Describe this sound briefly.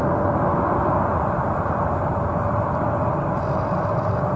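Rolls-Royce Trent XWB turbofans of an Airbus A350-900 at idle thrust while the aircraft taxis: a steady, even jet noise with one constant whine above it.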